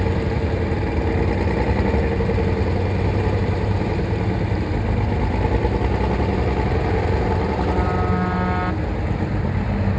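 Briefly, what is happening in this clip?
Praga V3S trial truck's engine working hard as it crawls through mud and water, its pitch rising and falling with the throttle.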